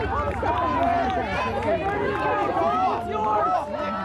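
Several people talking at once close by, overlapping conversation with no single voice clear.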